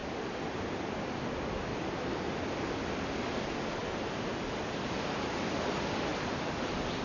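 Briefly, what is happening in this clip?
Ocean surf washing onto a beach.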